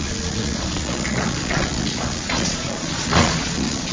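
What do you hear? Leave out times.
Knocks and slaps of a remora carcass and fillet being handled on a plastic cutting board, over a steady background hiss.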